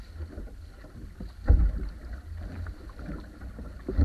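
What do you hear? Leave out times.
Wa'apa outrigger canoe under sail: water rushing and splashing along the wooden hull.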